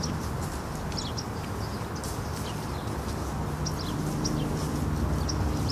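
Small birds chirping in short repeated notes over a steady low rumble, with a low hum coming in about three and a half seconds in.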